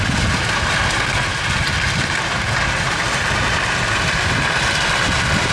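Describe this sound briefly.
Railway ballast regulator's diesel engine running as its rotating broom sweeps the ballast, a loud, steady, dense noise.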